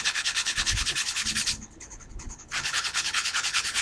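A small file rasping quickly back and forth on the tip of a bamboo skewer dart, sharpening the point: two bouts of rapid strokes with a pause of about a second between them.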